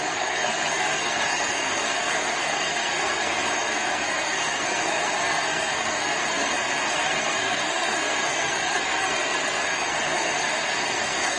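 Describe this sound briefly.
Handheld gas torch burning with a steady, unchanging hiss.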